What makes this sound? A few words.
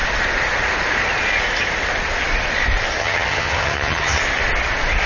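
bird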